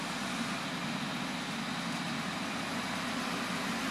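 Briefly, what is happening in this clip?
Double-deck regional push-pull train rolling past.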